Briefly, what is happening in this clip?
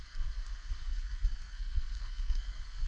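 Wind buffeting the microphone of a camera worn by a skier gliding downhill, a gusty low rumble, over a steady hiss of skis running on groomed snow.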